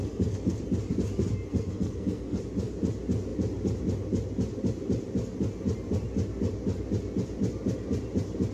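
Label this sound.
train wheel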